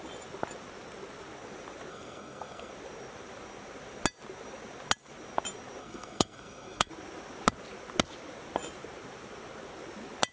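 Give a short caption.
A river stream runs steadily, with a few faint knife cuts through water spinach stems.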